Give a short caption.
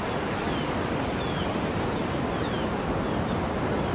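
Steady sea surf.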